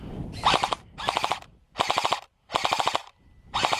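Airsoft electric gun firing five short full-auto bursts, each a rapid clatter of shots lasting about half a second, with short pauses between.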